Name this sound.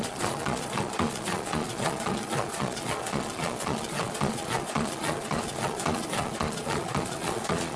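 bat rolling machine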